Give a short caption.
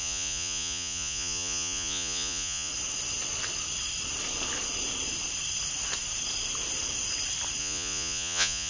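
Night insects chorusing: a steady, high-pitched drone in several layers that never breaks.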